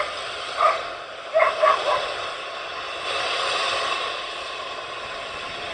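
Narrow-gauge steam locomotive getting under way, with a broad hiss of steam swelling about three seconds in. Before that come five short, sharp barks in quick succession, the loudest sounds.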